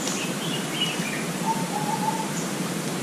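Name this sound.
footsteps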